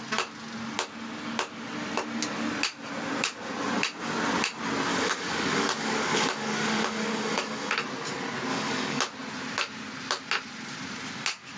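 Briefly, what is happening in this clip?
Hand hammer striking steel on a steel post anvil.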